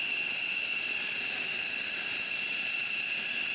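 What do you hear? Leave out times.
F-15J Eagle's twin Pratt & Whitney F100 turbofan engines running steadily at ground idle, a loud jet whine with several high tones held level over a rushing noise.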